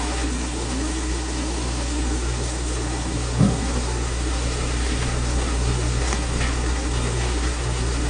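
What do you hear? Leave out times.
Steady electrical mains hum in the recording.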